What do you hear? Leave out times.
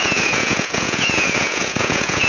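Fireworks on a burning castillo (bamboo pyrotechnic tower): dense crackling and popping.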